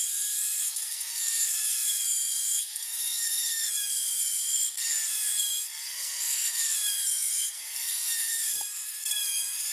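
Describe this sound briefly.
Electric plunge router running at high speed and cutting hardwood: a high whine that sags and recovers in pitch as the bit bites into the wood, with chips spraying off the cut.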